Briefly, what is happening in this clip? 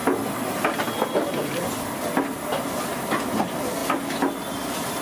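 Steady sizzling hiss of hot frying oil at a street food stall, with scattered clicks and knocks.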